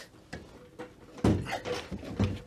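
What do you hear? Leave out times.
Scattered metallic clunks and knocks as a Peugeot 306 HDi gearbox is shifted into position on a jack.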